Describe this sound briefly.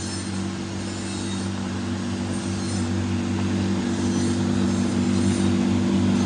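Speedboat's stock Yanmar 4T112 inboard engine running hard as the boat planes by at speed, a steady drone that grows gradually louder as the boat comes nearer.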